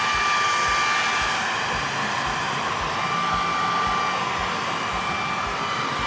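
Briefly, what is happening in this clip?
Cordless Shark ION DuoClean stick vacuum running steadily, a rushing noise with a high whine, vacuuming dust and debris out of the inside of a pellet stove.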